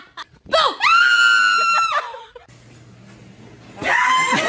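A person's shrill, high-pitched scream about a second in, held for about a second and a half. Laughter follows near the end.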